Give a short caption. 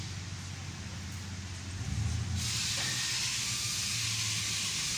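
A pressurised spray jet hissing in two long blasts.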